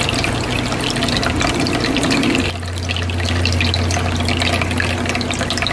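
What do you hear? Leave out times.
Small homemade tabletop water fountain running: water trickling and dripping over the rim of the upper tier into the basin below, with a steady low hum underneath.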